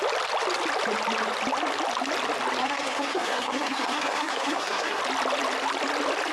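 Shallow mountain creek running over rocks: a steady rush of water with many small bubbling splashes and gurgles.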